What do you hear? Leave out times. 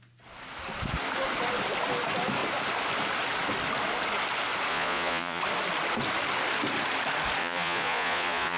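River water rippling and lapping against the hull of a canoe, with many small splashes and knocks.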